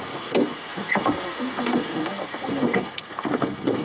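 A small boat rocking on waves, with water slapping the hull and a few sharp knocks. Faint voices murmur underneath.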